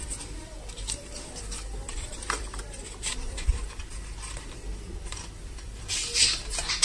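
Hands handling the plastic housing and circuit board of an Opel Zafira dashboard clock/display unit: light plastic clicks and scraping as the board is worked out of its case, with a burst of louder clicks near the end.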